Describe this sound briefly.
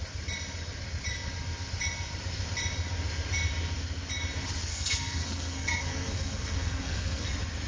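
Amtrak train with a GE Genesis diesel locomotive passing close by, its engine a steady low rumble.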